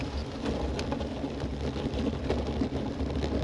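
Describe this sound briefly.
Road bicycle tyres rolling fast over a loose gravel road, a steady crackling patter of stones with rumble and rattle, heard from a camera mounted on the bike. Wind rushes over the microphone throughout.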